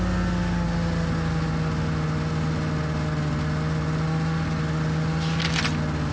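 Polaris snowmobile engine running steadily at trail-cruising speed, its pitch drifting slightly up and down.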